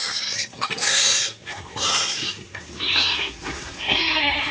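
Goats bleating repeatedly: about five wavering bleats in a row, each roughly half a second long.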